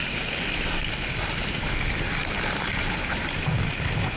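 Dog sled running over packed snow: a steady rushing hiss of the runners, with faint light ticks, that cuts off abruptly near the end.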